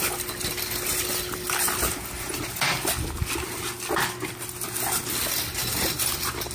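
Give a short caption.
Rottweilers in a chain-link kennel making dog sounds, with a few sharp knocks.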